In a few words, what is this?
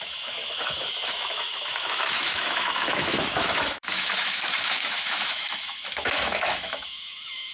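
footsteps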